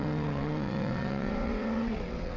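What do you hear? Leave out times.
Kawasaki Ninja 650's parallel-twin engine under hard acceleration from a standstill, revs climbing.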